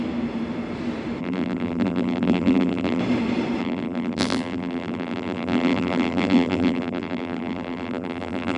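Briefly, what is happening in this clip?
Red double-deck regional train passing close by and pulling away: a steady hum over the wheels' running noise.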